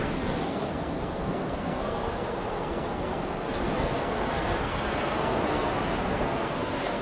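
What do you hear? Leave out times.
Ocean surf washing in over shallow sand, a steady rushing wash with wind buffeting the microphone.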